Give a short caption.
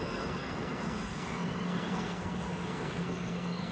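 Amtrak passenger train rolling through the station, its steel wheels squealing on the rails in several high, steady tones over the continuous rumble of the cars.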